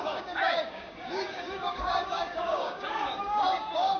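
Several voices talking and calling out over one another, with crowd chatter around them in a large hall. A low thud sounds about two seconds in.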